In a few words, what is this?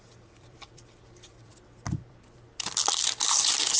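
card wrapper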